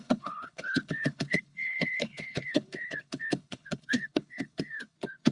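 Hand-held masher pounding mashed fruit in a large aluminium pot: quick, repeated wet knocks, several a second. A high, wavering whistle comes in about half a second in and goes on over the mashing.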